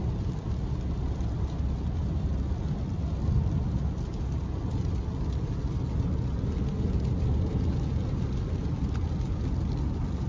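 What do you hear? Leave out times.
Road noise inside a moving car's cabin on a wet road.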